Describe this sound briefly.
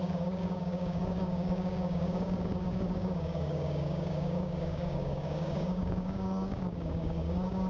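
Blade 350QX quadcopter's four brushless motors and propellers droning steadily close to the onboard camera in flight. The pitch wavers up and down as the motors adjust.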